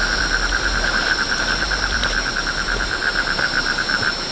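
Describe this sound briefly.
Forest ambience: insects trilling in a fast pulsing chirr over a constant rushing like running water.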